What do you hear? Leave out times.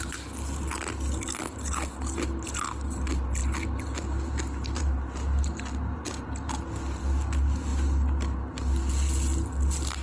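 Frozen ice being bitten and chewed close to the microphone: repeated sharp crunches and cracks, irregular and continuous, over a steady low hum.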